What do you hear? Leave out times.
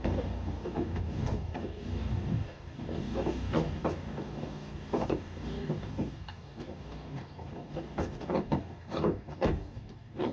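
Metal clicks and knocks as the latch and lock mechanism of a Hyundai Starex sliding door is handled and fitted back inside the door panel, over a steady low rumble.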